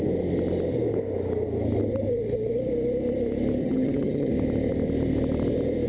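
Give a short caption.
Quad (ATV) engine running while the machine is ridden up a rough trail, its pitch rising and falling as the throttle changes.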